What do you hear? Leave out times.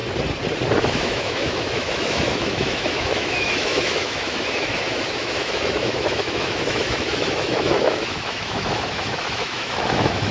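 Rough sea surf washing steadily against the shore under strong wind that buffets the microphone.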